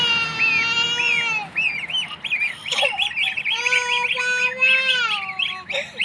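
Goose goslings peeping, many quick rising-and-falling chirps, with longer held calls sounding under them.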